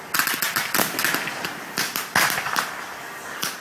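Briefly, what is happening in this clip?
Fireworks display going off.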